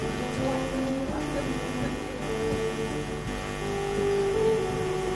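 Steady electrical mains hum, with faint held tones that change pitch every second or so.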